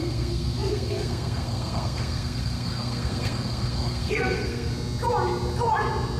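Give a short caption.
A dog barking in short clusters of sharp barks.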